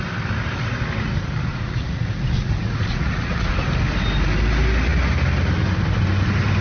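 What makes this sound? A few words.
traffic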